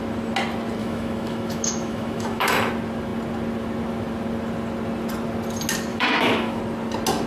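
Scattered metallic clicks and clinks of a hex key turning and working loose the screws of a CNC router's spindle mount, the loudest cluster about two-thirds of the way through. A steady low hum runs underneath.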